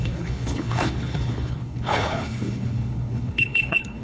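GoPro Hero 8 Black action camera giving three quick high beeps as it powers on. A click about a second in and a brief rustle of handling come before the beeps.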